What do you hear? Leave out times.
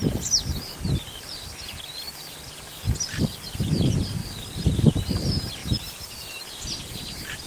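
Small birds chirping and calling in open countryside, many short high chirps and sweeps.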